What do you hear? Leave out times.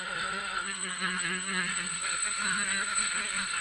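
F550 hexacopter's six electric motors and propellers buzzing steadily in flight, recorded from on the airframe.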